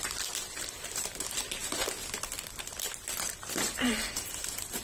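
Plastic mailer bag crinkling and rustling as it is handled and opened, with irregular sharp crackles throughout.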